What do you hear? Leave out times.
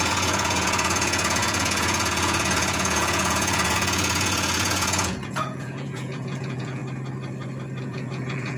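Electric scroll saw running, its reciprocating blade cutting through a small block of wood with a steady hum.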